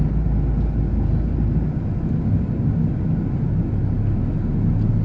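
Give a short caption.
Truck's diesel engine running, heard from inside the cab as a steady low rumble whose note shifts now and then.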